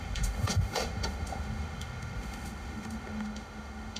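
A few short sharp clicks within the first second and a half, over faint background noise, then a faint steady low hum.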